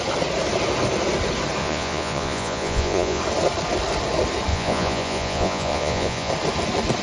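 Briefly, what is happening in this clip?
Gauge 1 model trains running along the track.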